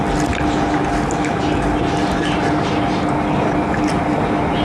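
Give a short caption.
Eating with the hand: fingers squishing and mixing rice on a plate, and chewing with many short wet mouth clicks, over a steady low hum.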